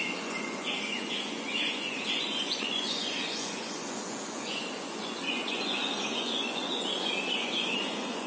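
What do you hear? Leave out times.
Small birds singing and chirping in quick, high trills.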